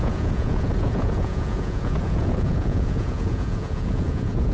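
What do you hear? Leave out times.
Peugeot Speedfight 2 scooter on the move, its two-stroke engine mixed into heavy wind rush on a handlebar-mounted camera's microphone.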